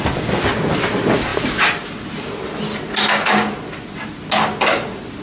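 Wall light switches clicking: several short soft clicks in pairs about half a second apart, over a low room hiss.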